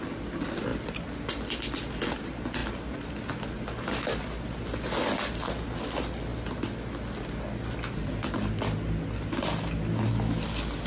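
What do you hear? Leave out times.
Plastic parcel wrapping crinkling and crackling as fingers pick and tug at it, with scattered sharp crackles and snaps. The wrap is hard to open by hand.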